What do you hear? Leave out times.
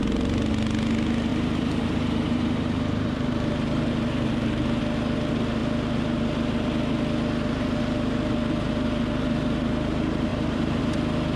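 Wheel Horse 310-8 garden tractor's engine running steadily at working speed, driving its front-mounted snowthrower through heavy, sand-like snow.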